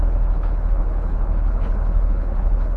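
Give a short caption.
Scania K124 360 bus's straight-six diesel engine idling steadily, heard from the driver's cab while the bus stands still.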